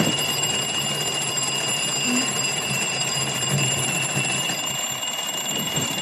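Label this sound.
alarm clock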